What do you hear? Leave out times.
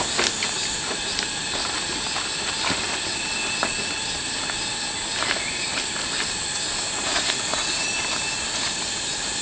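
Steady high-pitched insect drone over quiet outdoor ambience, with faint scattered clicks and rustles.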